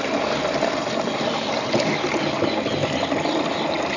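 Water pouring from a bucket into the plastic tank of a 16-litre battery knapsack sprayer, through the strainer mesh in its filler opening, a steady pour.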